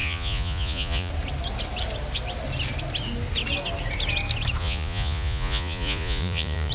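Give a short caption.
A flock of baby chicks peeping continuously in quick, high cheeps, with a few sharp clicks here and there.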